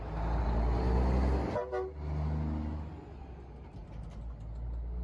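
Semi-truck (tractor-trailer) driving past with its diesel engine rumbling and its horn sounding, with a short blast about one and a half seconds in. The sound eases off in the second half and cuts off suddenly near the end.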